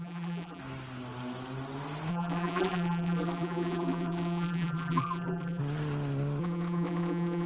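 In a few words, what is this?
car engine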